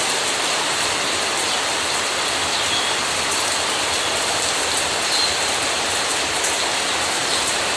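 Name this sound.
ambient noise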